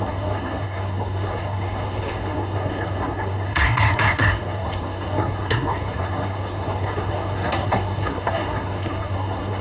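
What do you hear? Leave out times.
Spatula scraping and knocking in a frying pan of simmering chicken curry.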